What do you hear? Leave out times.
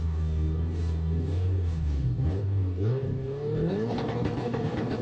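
Honda CRX's swapped H22 four-cylinder engine heard from inside the cabin on a drag-strip pass.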